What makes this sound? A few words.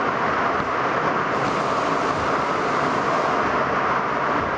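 rushing water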